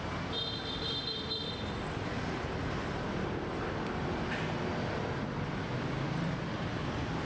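Steady road traffic noise, with a brief high-pitched tone about half a second in.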